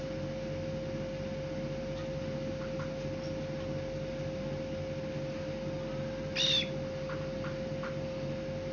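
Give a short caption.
Four short cockatiel chirps spread far apart, each a quick falling note.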